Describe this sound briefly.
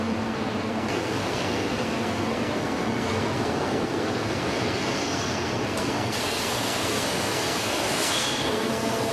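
Steady car-factory machinery noise.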